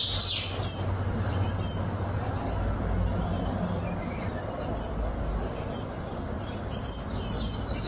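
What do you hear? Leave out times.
Wild birds calling repeatedly in short, pitch-sliding chirps and trills over a low steady hum.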